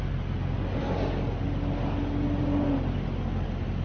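Road traffic: a steady low rumble of vehicles, with one vehicle's engine note rising out of it and holding for about two seconds in the middle before falling away.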